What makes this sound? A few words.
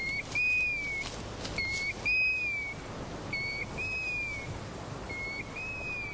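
bird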